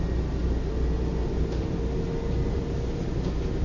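Road and engine noise of a moving vehicle: a steady low rumble with a faint constant hum.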